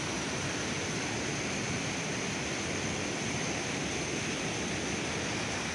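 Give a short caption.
Muddy floodwater rushing in white-water rapids through a rocky channel below an overflowing reservoir spillway, a steady loud rush of water. The reservoir is spilling over after heavy rain.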